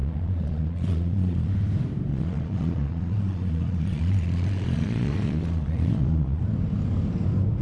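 Motorcycle engine idling steadily with a low, even rumble.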